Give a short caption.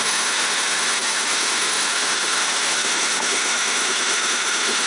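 Small homemade single-cylinder steam engine running steadily on compressed air fed through a hose, with a continuous hiss of air escaping from the cylinder and valve.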